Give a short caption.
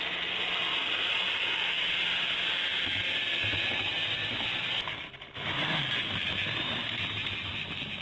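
N gauge model trains running on the layout.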